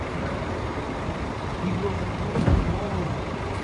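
Diesel engine of a large coach bus running at a standstill, a steady rumble, with people's voices faintly in the middle.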